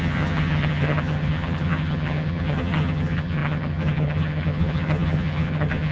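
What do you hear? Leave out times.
Mountain bike climbing a dry, rocky dirt trail, heard through an action camera: a steady low rumble of wind and bike-borne handling noise, with tyres crunching over grit and small stones and scattered light clicks and knocks.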